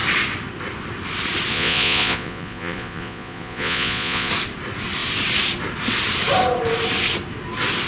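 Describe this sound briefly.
Foam sponge rubbing a liquid finish onto a wooden workbench top, a hissy swish with each stroke.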